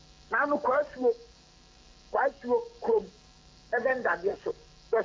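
A man's voice in short phrases that sound cut off at the top, as over a telephone line, with a faint, steady electrical hum filling the pauses between them.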